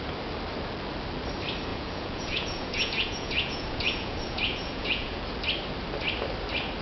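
A small bird calling: a run of about a dozen short, sharp notes, each dropping in pitch, about two a second, starting about one and a half seconds in. A steady hiss of background noise lies under it.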